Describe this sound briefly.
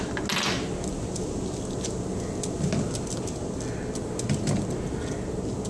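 Kitchen handling sounds: scattered clinks, knocks and clatters of plastic measuring spoons and a glass mixing bowl on a stone countertop.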